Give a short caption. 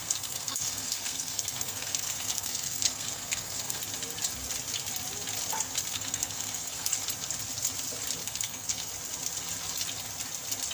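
Hot oil sizzling steadily, with a scatter of small crackles, as shaped balls of leftover Maggi noodles fry in a small pan, being turned until golden brown.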